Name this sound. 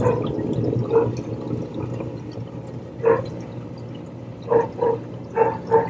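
dripping water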